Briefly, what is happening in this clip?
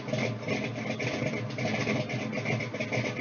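A car engine running, with a steady high tone on top.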